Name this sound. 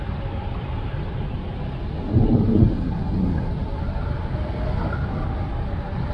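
wind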